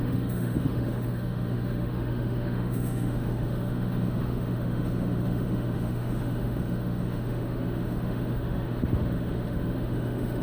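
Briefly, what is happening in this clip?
Steady low hum of aquarium pumps over a faint wash of noise, with a few brief knocks.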